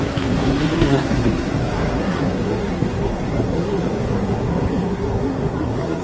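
Steady surf and wind rumble, with wind buffeting the microphone.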